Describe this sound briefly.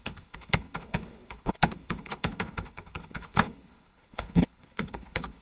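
Typing on a computer keyboard.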